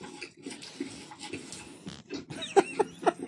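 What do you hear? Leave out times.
A person eating noisily: wet chewing, lip-smacking and slurping in quick irregular smacks.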